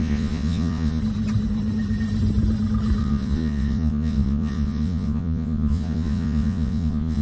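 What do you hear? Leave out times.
A boat motor running steadily: a constant low hum with a droning tone, with a few faint clicks over it.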